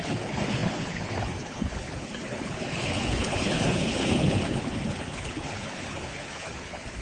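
Gentle sea water lapping and washing against the rocks at the shoreline, swelling about three seconds in and easing off near the end.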